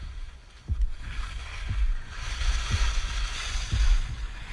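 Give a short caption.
Wind buffeting a GoPro microphone in irregular low thumps.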